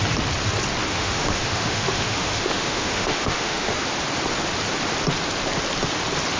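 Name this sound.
rain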